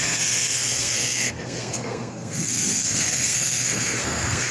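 A person making a long hissing 'shhh' with the mouth as a pretend jet or flying-craft engine, in two long hisses with a short pause between them.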